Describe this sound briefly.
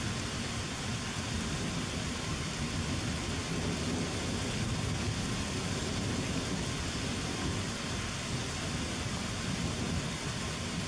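Steady rain falling during a thunderstorm.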